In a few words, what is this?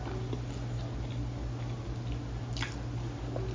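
person eating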